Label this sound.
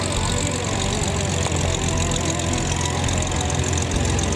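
light aircraft engine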